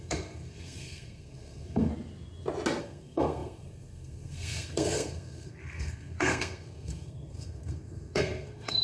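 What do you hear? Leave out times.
Plastic spatula stirring and scraping sweetcorn and chopped vegetables in a non-stick frying pan, in separate strokes.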